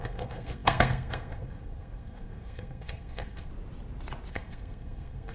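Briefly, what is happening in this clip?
Tarot deck being shuffled by hand: irregular short flicks and rustles of the cards.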